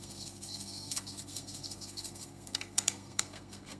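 Sazon seasoning powder shaken from its packet onto raw fish in a stainless steel bowl: a faint, high hiss for the first second or so, then scattered small clicks and rustles.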